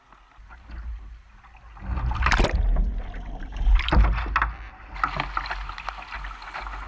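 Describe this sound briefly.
Sea kayak paddling through choppy sea: water rushing and splashing around the hull and paddle, with a low rumble of wind on the microphone.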